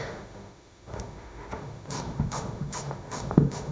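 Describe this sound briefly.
Ratcheting box-end wrench backing off the cable adjustment nuts on a slide-out's bracket, its pawl clicking in runs of quick, even clicks. Louder clunks and knocks come between the runs as the wrench and locking pliers are repositioned on the metal bracket.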